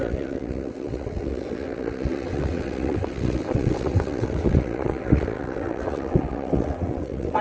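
Wind buffeting the microphone: a steady low rumble with irregular gusts.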